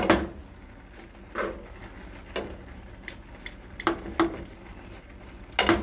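Metal tongs knocking and clicking against a metal pot as ramen noodles and sausage are tossed, in scattered irregular strikes, a few ringing briefly.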